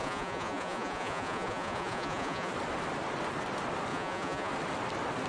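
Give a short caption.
Steady rain falling on tree leaves, an even dense hiss with scattered individual drop hits.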